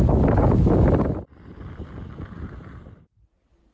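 Wind buffeting the camera microphone: a loud, rumbling gust that drops abruptly about one and a half seconds in. Weaker wind noise follows and dies away about three seconds in.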